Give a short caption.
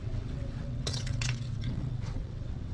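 Footsteps crunching on dry debris, with a few irregular sharp cracks.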